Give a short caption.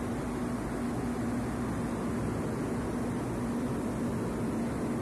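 BOPP tape slitter-rewinder machine running steadily at speed, winding rows of clear packing-tape rolls on its shafts. It makes a loud, even mechanical noise with a constant low hum.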